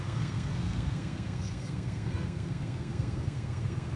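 A steady low rumble of outdoor background noise with no single event standing out.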